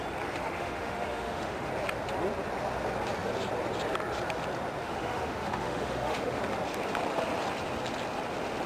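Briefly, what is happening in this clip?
Large crowd of marchers: a steady murmur of many low voices and movement, with no single voice standing out.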